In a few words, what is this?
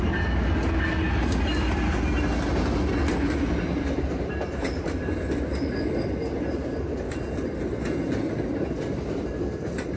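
train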